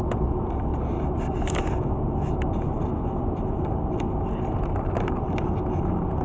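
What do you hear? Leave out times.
Steady road and tyre noise of a car at highway speed, heard inside the cabin.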